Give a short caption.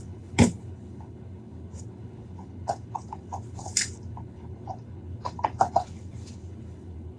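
Hands pressing and smoothing thin rice paper and straw onto a canvas: scattered soft crackles and sharp little taps.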